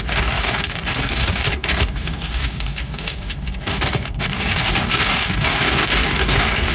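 Takeout food packaging rustling and crinkling as it is handled, a steady stream of quick crackles, over a low rumble of traffic.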